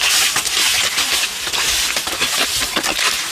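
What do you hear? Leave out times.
Bare feet trampling wet mud mixed with straw: many squelches and slaps, with straw rustling and a thicker wet churning in two longer stretches.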